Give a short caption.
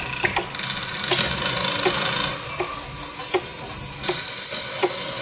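Electromechanical sound-art instruments (relays, small motors and fans, with a prepared electric guitar) playing regular mechanical ticking.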